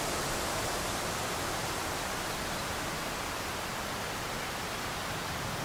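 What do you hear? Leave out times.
A steady rushing noise that swells and eases slowly, with a faint low hum underneath.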